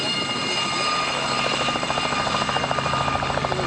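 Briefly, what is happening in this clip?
Aérospatiale Gazelle helicopter hovering close to the ground: a steady high whine from its Astazou turboshaft.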